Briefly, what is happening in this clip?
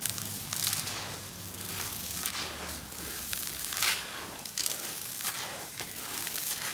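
Dry, crumbled cement-and-sand grit sifted through hands and pouring into a plastic bucket: a dense, irregular gritty crackle and patter of falling grains and small stones.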